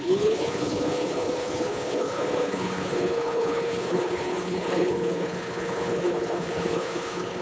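Tornado CK14/1 Pro commercial upright vacuum switched on, its motor spinning up with a rising whine, then running steadily as it is pushed over carpet.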